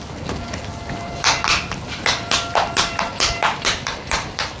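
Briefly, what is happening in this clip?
Hands slapping a ball of corn masa back and forth to flatten it into a tortilla.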